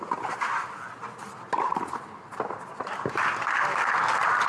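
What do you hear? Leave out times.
A tennis rally on a clay court.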